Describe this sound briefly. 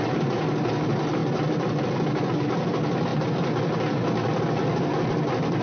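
A street troupe of drummers beating large frame drums and double-headed drums with sticks: loud, dense, unbroken drumming.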